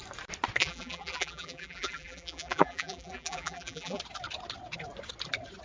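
Close-up mouth sounds of eating a grilled chicken drumstick: biting, chewing and wet lip-smacking clicks, the sharpest about a half and two and a half seconds in. From about halfway on, a quick run of short pitched notes sounds in the background.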